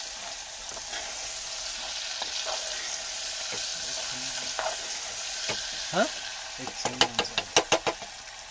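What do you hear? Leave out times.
Vegetables sizzling as they fry in a small metal pot, stirred with a metal spoon that scrapes around the pot.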